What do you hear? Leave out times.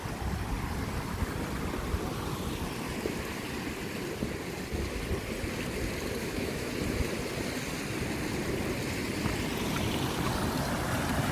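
Water of a small rocky mountain stream running down a cascade into a pool: a steady rush that grows gradually louder.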